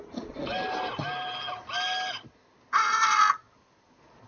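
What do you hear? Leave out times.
Crows cawing.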